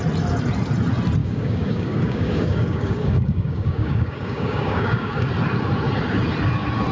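Wind buffeting the microphone: a loud, steady low rumble that flutters without a break.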